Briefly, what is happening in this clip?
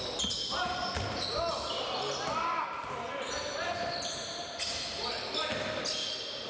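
Basketball bouncing on a hardwood court, with players' shouts and sneaker noise echoing through a large sports hall.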